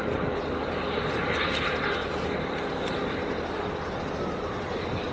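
Steady engine rumble under a haze of noise, swelling briefly about one and a half seconds in.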